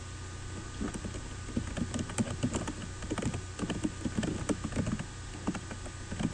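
Typing on a computer keyboard, with quick runs of key clicks and short pauses between words. A steady low hum runs underneath.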